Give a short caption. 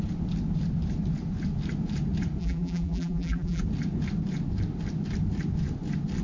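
Homemade pop-pop steam boat running on water: a milk-carton hull with an aluminium drink-can boiler heated by candles.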